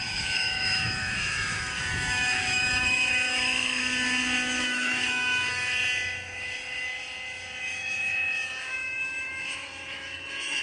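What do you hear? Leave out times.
Radio-controlled Hughes 500 scale helicopter's engine and rotors whining steadily in flight, the pitch swooping up and down again and again as the model passes back and forth.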